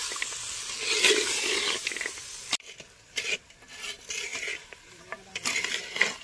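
A metal spatula stirring goat meat in a hot pot, scraping the pot as the meat sizzles. About two and a half seconds in it stops abruptly, and a few scattered clinks and scrapes follow.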